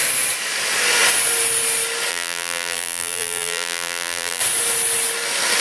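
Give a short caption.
Angle grinder grinding steel.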